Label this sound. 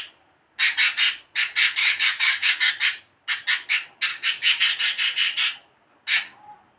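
hand kneading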